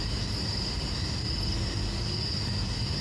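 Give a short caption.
Crickets trilling in a steady, high, continuous chorus, with a faint low rumble underneath.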